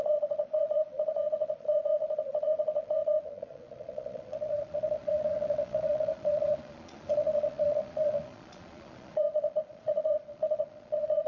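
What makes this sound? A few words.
radio transceiver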